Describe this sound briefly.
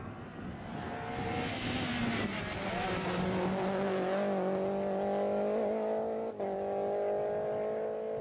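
Two rally cars passing one after the other at full throttle. Each engine revs up hard and steps down in pitch at each upshift.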